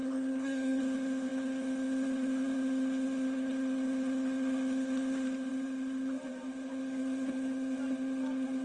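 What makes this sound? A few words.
steam whistle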